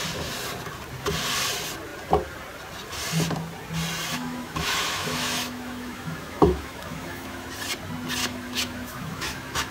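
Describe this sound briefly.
Hands rubbing and smoothing glued decoupage tissue paper down onto a wooden drawer side.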